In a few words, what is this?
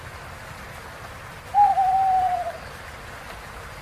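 owl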